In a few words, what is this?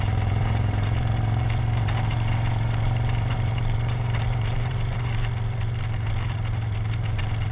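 motorcycle engine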